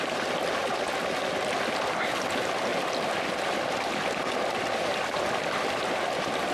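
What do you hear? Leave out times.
A dense swarm of baby catfish churning and splashing at the surface of a pond while feeding: a steady, even water noise made of countless small splashes and ticks.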